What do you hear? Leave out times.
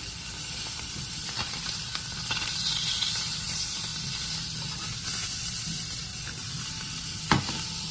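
Snapper fillets sizzling as they fry in garlic butter in a nonstick skillet, with a silicone spatula scraping and moving them in the pan.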